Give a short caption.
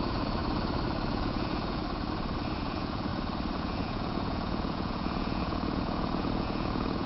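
Homemade corona electrostatic motor running unloaded, with a steady hissing whir from its high-voltage corona discharge and spinning rotor.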